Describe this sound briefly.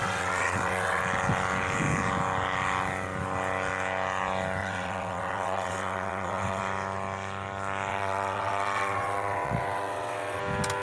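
Paramotor engine and propeller buzzing as it flies past low overhead.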